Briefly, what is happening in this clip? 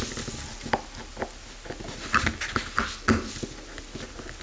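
Small metal paint tin being handled and set down on cardboard.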